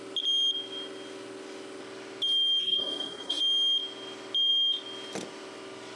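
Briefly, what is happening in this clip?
Horn of a faulty First Alert smoke detector, running from a 9-volt battery on its bare circuit board, sounding short high-pitched beeps at uneven gaps, about five in all.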